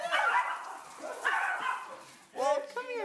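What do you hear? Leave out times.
Small dogs vocalizing as they meet, mixed with people's voices.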